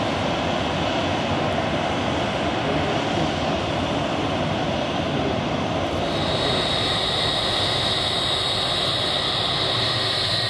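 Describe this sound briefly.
Boeing 757-300's twin jet engines running at low power.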